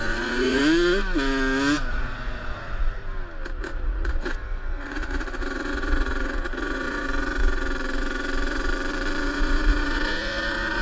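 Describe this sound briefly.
1984 Yamaha YZ80's two-stroke single-cylinder engine running under way, revving up and down as the throttle opens and closes, its pitch climbing and dropping several times.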